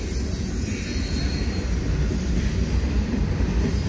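Double-stack intermodal container train rolling past close by: a steady low rumble of wagon wheels on the rails.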